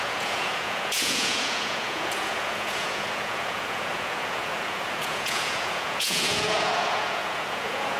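Bamboo shinai striking kendo armour in sharp smacks that echo through a large hall: two loud hits, about half a second in and about five and a half seconds in, with a few lighter taps between.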